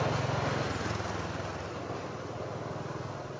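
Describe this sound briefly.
A motor vehicle going past.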